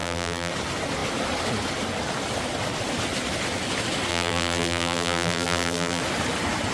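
A rocky stream rushing over small cascades between boulders: a steady rush of water.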